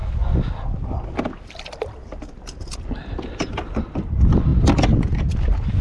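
Scattered clicks and knocks of a freshly caught walleye being unhooked with pliers and handled over a landing net on a plastic kayak deck, over a steady low rumble of wind on the microphone.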